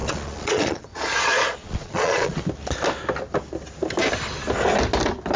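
Short rubbing and scraping strokes, about seven of them, from a screwdriver turning a screw into the plastic housing of a Lion 419S household sewing machine and the machine being shifted on the workbench.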